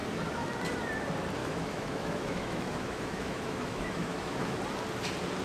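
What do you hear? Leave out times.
Steady rain falling, an even hiss of water that holds level throughout.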